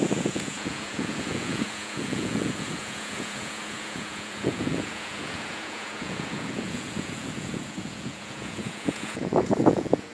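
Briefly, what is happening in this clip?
Wind buffeting the microphone in irregular low gusts over a steady hiss.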